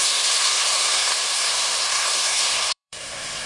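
Freshly washed raw mutton sizzling loudly in hot oil in a pan with fried onions and spices, a steady hiss. The sound cuts out for a moment about two and a half seconds in and comes back a little quieter.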